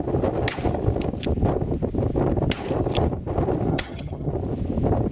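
Strong gusting wind buffeting the microphone, with a few short, sharp clicks and taps over it.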